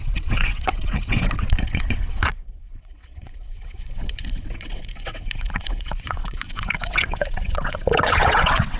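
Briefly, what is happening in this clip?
Water rushing and gurgling around a spearfisher's camera as he swims underwater, with a few sharp knocks.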